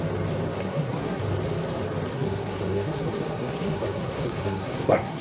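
Chopped vegetables starting to sizzle gently in a stainless steel pot on an induction hob: a steady hiss over a low hum, with a brief sound near the end.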